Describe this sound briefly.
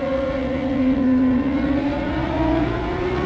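Dirt-track race car engine running hard on the dirt oval, heard from inside the cockpit with road and wind noise underneath. Its note stays nearly steady, climbs slowly.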